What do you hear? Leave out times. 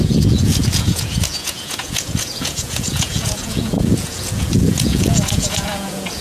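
Rapid rasping strokes of a metal fish scaler scraping the scales off a large fish on a steel plate.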